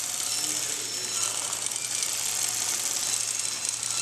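Automatic pattern sewing machine stitching at speed: a fast, even mechanical rattle over a steady low hum.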